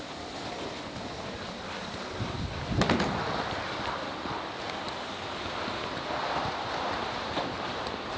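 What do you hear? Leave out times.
Steady rushing noise of wind on the microphone while walking.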